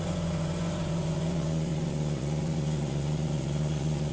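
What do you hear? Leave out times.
Fishing boat engine running steadily, a constant hum whose pitch steps up and down a little now and then.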